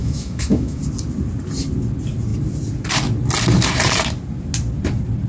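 Plastic packaging rustling and crinkling as it is handled, in a few short bursts, the loudest about three and a half seconds in, with a few light knocks.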